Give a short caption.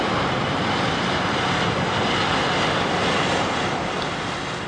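Tugboat's engine running and its propeller churning the water, a steady rushing noise.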